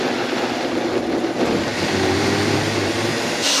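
Countertop blender running steadily as it purees strawberries and lemon, then cutting off near the end.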